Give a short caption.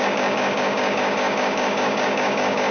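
Interskol PU-32/1200 wet/dry shop vacuum running steadily.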